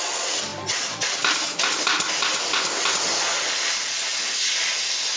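A loud, steady hiss, like gas or steam spraying, with a few short clicks in it, cutting off abruptly near the end.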